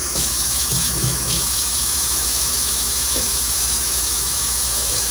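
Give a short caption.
Kitchen faucet turned on, water running steadily into a stainless steel sink.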